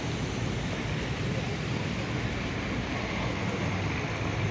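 Steady bus-station ambience: a continuous low rumble of buses and traffic.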